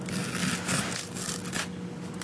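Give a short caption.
A cardboard shipping box being opened by hand: packing tape cut and torn off, with crinkling and scraping of the cardboard in irregular bursts. A steady low hum runs underneath.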